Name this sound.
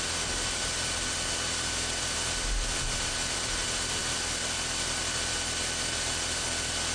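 background hiss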